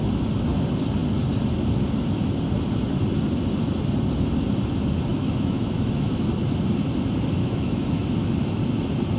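Steady low rumble inside the cabin of a taxiing Airbus A380: the four engines at taxi power and the aircraft rolling, heard through the fuselage.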